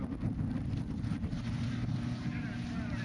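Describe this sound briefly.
Suzuki SJ 4x4's engine running as it crawls through the mud course.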